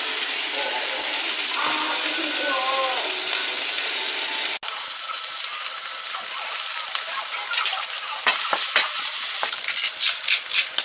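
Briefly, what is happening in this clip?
Sauce, egg and rice sizzling in a hot nonstick wok while a wooden spatula stirs and scrapes.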